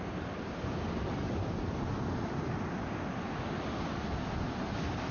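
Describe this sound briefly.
Ocean surf breaking and washing up over a flat sandy beach.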